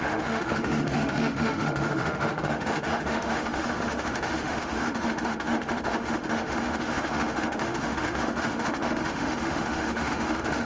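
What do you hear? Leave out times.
Chevrolet Camaro V8 idling steadily through freshly installed 1 7/8-inch long-tube headers.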